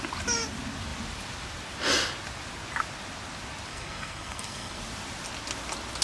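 Basset Fauve de Bretagne puppies paddling in a shallow tray of water. A short high whimper comes at the start, a splash about one and a half seconds in, a brief squeak a second later, and small splashes and drips near the end.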